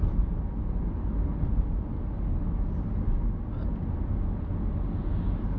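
Steady low rumble of a Peugeot car in motion, heard inside the cabin: road and tyre noise with the engine running off-throttle in gear, the accelerator just released to coast on engine braking.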